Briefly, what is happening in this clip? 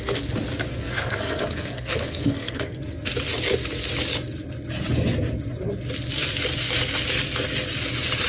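Bubble wrap crinkling and rustling as a milk pitcher is lifted out of a cardboard box and unwrapped, with many small clicks and taps.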